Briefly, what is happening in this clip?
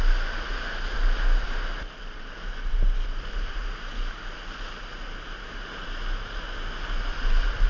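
Whitewater rapids rushing around a kayak.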